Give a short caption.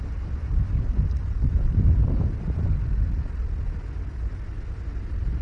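Wind buffeting the microphone in gusts.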